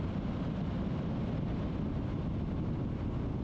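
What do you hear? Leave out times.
Motorcycle engine running at road speed under heavy wind rush on the microphone.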